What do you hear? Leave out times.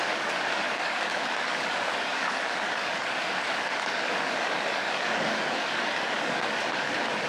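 Steady rain hissing on leaves and ground, with scattered sharp ticks of individual drops.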